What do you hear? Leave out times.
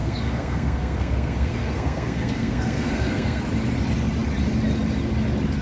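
Steady low rumble of a vehicle running.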